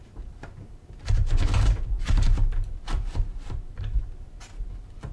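A sheet of paper being fed into a Smith-Corona Silent-Super manual typewriter. After about a second and a half, there is paper rustle, handling thumps and irregular clicks from the platen and carriage as the sheet is rolled in.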